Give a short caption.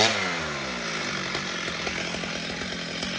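Large professional two-stroke chainsaw cutting trembesi wood, its engine pitch sagging and recovering as the chain bites.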